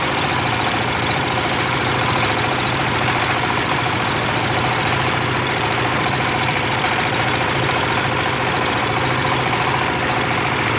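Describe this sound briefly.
Wooden river boat's engine running steadily underway: a constant low drone that holds unchanged throughout.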